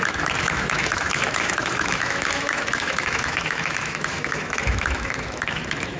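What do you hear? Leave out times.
Audience applauding.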